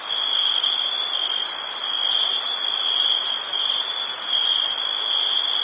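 Crickets trilling: a steady high-pitched chorus with a lower continuous trill beneath it, plus a few faint short chirps above.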